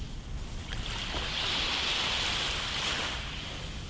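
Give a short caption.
Small sea waves breaking and washing up a pebble beach, the foam hissing in two surges over a steady low rumble.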